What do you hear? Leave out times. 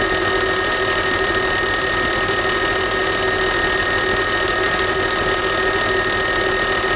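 News helicopter's cabin and turbine noise: a steady whine with two high held tones over an even hiss, unchanging throughout.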